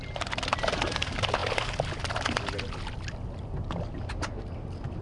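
Water splashing and sloshing at the boat's side as a hooked flounder is reeled up to the surface, a dense crackle of splashes over the first few seconds, then scattered ones. A low steady rumble runs underneath.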